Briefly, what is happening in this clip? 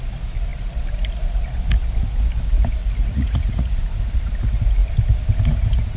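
River water flowing below a small weir, picked up by a submerged camera as a steady, deep, churning noise. Scattered small clicks sound through it.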